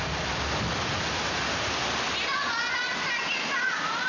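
Steady rushing of water streaming around a walk-through water vortex tunnel. About two and a half seconds in, a wavering voice rises over the water.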